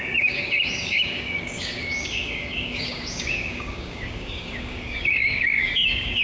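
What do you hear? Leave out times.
A chorus of small birds chirping and twittering, many quick high calls overlapping.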